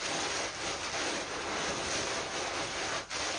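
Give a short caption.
Plastic bags rustling and crinkling as a clear bag of lava rock is worked out of a plastic courier bag, in stretches with a few short breaks.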